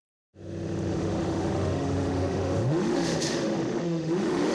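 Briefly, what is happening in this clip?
2008 Ford Mustang GT's 4.6-litre V8 running loud through aftermarket Flowmaster mufflers with chrome tips.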